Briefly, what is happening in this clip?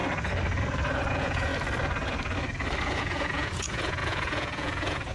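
Radio-controlled scale rock crawler's electric motor and gear train whining under load as it climbs over tree roots, with tyres scraping on bark.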